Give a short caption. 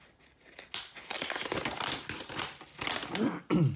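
A sheet of paper rustling and crinkling as it is handled and unfolded, in a run of short irregular rustles and clicks.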